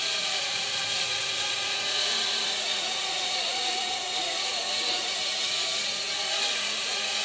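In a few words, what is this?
drone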